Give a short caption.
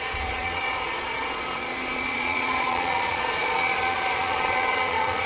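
iRobot Scooba floor-scrubbing robot running, its vacuum motor and pump giving a steady whine with several held tones over a whooshing noise.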